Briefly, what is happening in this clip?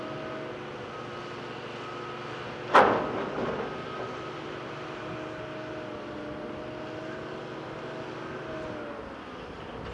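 Hitachi ZX350 crawler excavator's diesel engine and hydraulics working, the pitch rising and falling as it swings and lifts while loading rock into an articulated dump truck. Rock clatters into the truck's steel body.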